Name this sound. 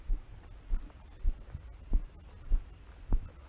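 footsteps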